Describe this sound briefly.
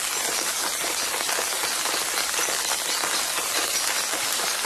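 Steady rain sound: an even hiss of countless small drop patters that does not change.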